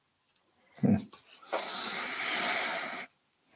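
A woman's short closed-mouth "mm", then a long breathy exhale lasting about a second and a half.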